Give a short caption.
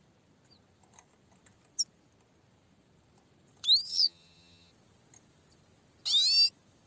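Grey-headed goldfinch calling in short, high-pitched notes.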